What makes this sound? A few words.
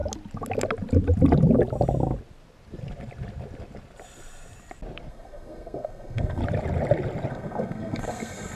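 scuba bubbles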